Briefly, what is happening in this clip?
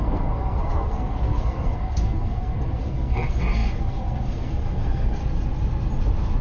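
Passenger train running.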